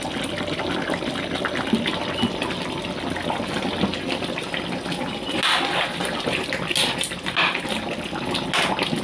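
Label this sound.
simmering stew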